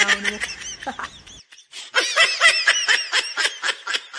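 A woman laughing, then a long run of quick, high-pitched giggles, about five a second, easing off toward the end.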